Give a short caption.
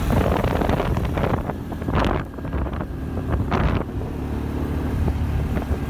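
ATV engine running steadily as the quad is ridden along a gravel road.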